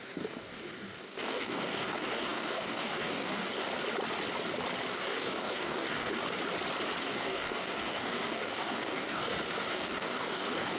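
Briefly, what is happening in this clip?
A small stream of water running and pouring over a little drop, a steady rushing splash.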